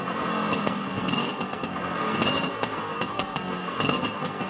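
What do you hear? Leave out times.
Vespa 50 Special's small two-stroke single-cylinder engine running through a Proma aftermarket exhaust, held steady near idle with its pitch wavering a little up and down.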